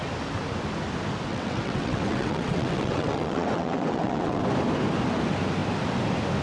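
Wind blowing in a steady rush, swelling about three and a half to four and a half seconds in and easing off again, in the gusty air ahead of a severe thunderstorm.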